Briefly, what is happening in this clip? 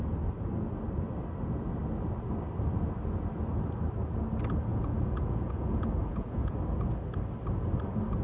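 Steady road and wind noise of a moving car, heard from inside the car, with a faint steady whine above it.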